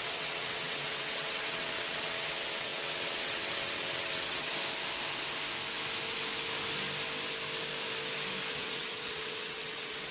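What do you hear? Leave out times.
Coil nail welding machine running continuously: a steady mechanical noise with a strong high-pitched hiss and a faint steady hum beneath.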